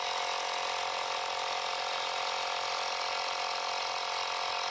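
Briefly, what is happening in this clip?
12V tire inflator's small compressor running steadily, pumping fogger smoke into the intake to pressurize it for a vacuum-leak smoke test.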